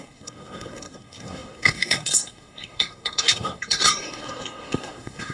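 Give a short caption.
Steel bar prying and digging at a buried dog-trap stake: sharp metal clinks and scraping.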